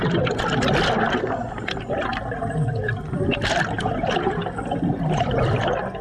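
A diver's breathing underwater: exhaled air bubbling and gurgling in low, muffled bursts, with small clicks.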